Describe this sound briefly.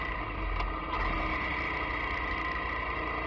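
Motorcycle engine running at speed, heard close through a camera mounted on the bike.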